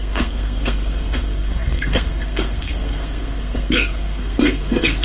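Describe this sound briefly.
A metal fork clinking and scraping against a plate while eating: a few scattered clinks.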